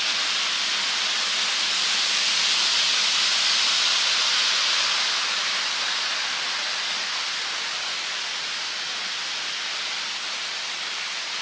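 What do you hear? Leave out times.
HO scale model freight trains rolling along the track.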